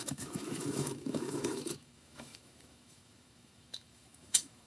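Cardboard shipping box being opened: packing tape tearing and the cardboard flap scraping and rustling for about two seconds. Then near quiet, broken by a couple of faint clicks.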